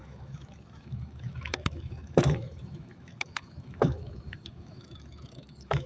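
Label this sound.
movement noise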